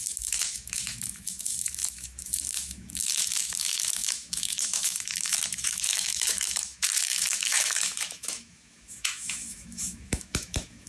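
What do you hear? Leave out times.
Plastic candy wrappers crinkling and tearing as sweets are unwrapped by hand, a dense crackle that goes on and off.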